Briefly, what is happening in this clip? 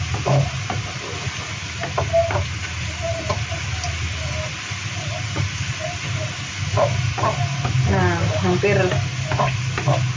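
Sliced shallots sizzling as they fry in oil in a wok, with a wooden spatula scraping and knocking against the pan as they are stirred, many short knocks throughout.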